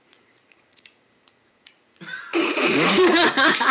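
Handheld stun gun discharging against bare skin: a very loud, rapid electric crackle that starts about two seconds in and runs for about two seconds.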